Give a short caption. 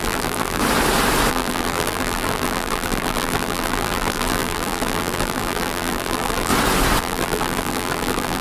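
Steady rainfall: an even, unbroken hiss with faint scattered ticks of drops.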